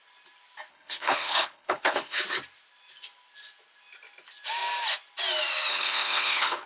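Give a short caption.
Cordless drill-driver driving screws into wood.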